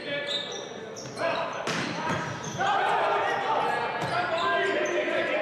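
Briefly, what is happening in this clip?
Volleyball rally sounds echoing in a large gymnasium: players shouting and calling, sharp smacks of the ball being served and hit several times, and sneakers squeaking on the hardwood court.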